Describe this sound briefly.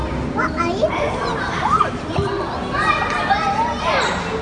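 Background chatter of children and other visitors, many voices overlapping, none of them close enough to make out words.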